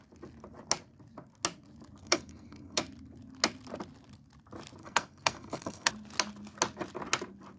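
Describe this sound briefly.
Plastic wrapping crinkling and rustling as it is handled on a newly unboxed stand mixer and its stainless steel bowl, with many irregular sharp clicks and knocks.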